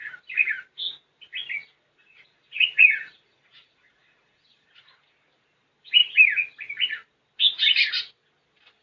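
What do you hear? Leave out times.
Red-whiskered bulbuls singing at a cage trap.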